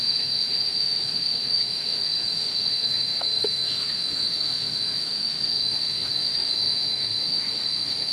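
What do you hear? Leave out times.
Steady, high-pitched chirring of crickets with no break.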